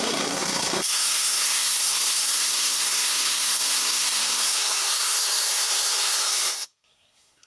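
Electric air compressor running, then about half a second in its tank's 115 PSI blow-off safety valve pops open and vents air with a loud, steady hiss as the pressure reaches just under 120 PSI. The motor hum fades under the hiss, and the hiss cuts off suddenly about a second before the end.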